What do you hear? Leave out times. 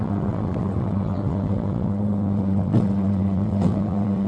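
Street vehicle noise.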